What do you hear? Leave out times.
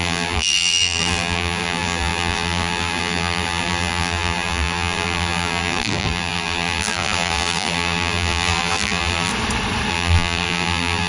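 Kitchen handling sounds over a steaming pot of simmering nabe.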